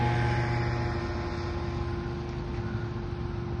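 Peugeot 207 CC's retractable hardtop mechanism running as the roof begins to close and the boot lid lifts: a steady electro-hydraulic pump hum with constant low tones, easing slightly in level over the first two seconds.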